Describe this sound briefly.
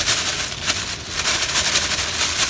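Dry rice poured into a pot of hot oil and stirred, the grains crackling and rustling.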